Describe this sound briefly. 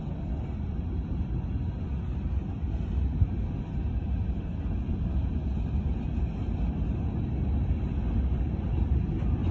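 Coal train hopper cars rolling past: a steady low rumble of steel wheels on the rails.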